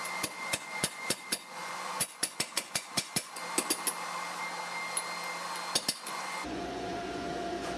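Hand hammer striking a punch to drive a hole through a hot steel tong jaw on an anvil: a run of sharp metal-on-metal blows, quickest in the middle at about four or five a second, ending about six seconds in. A faint steady hum follows near the end.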